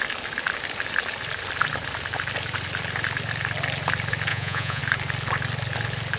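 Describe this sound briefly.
River fish deep-frying in hot oil: a steady sizzle full of small crackles and pops.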